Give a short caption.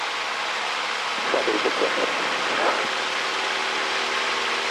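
Single-engine Jodel DR1050 light aircraft's piston engine at full take-off power, heard inside the cockpit as it runs along a grass strip and lifts into the climb.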